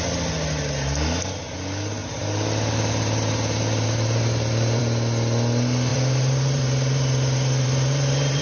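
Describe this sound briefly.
Vehicle engine working under load.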